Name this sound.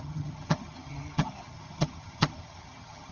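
knife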